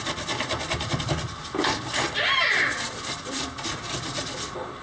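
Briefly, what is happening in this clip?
Rapid, repeated scraping strokes of a hand and a trowel rubbing over a rough cement-coated concrete block.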